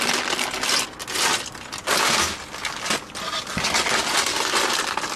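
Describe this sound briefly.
Clear plastic zip-lock bags of building bricks crinkling as they are picked up, squeezed and set down, with the bricks inside shifting.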